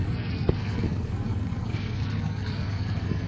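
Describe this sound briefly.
Domestic cat purring steadily close to the microphone, a continuous low rumble, with soft brush strokes over its fur and a few light clicks.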